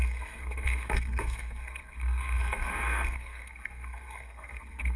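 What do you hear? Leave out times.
Wind buffeting a camera microphone on a sailboat's bow.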